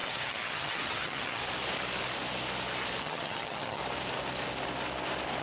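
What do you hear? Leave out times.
Onboard sound of a motorcycle lapping a race track: the engine's pitch climbs and drops repeatedly as the rider accelerates out of corners and shifts, under heavy wind rush on the microphone.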